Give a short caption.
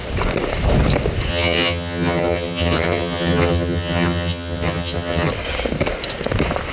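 Footsteps crunching on a packed-snow road scattered with sand and grit: a continuous run of irregular crunches and scuffs.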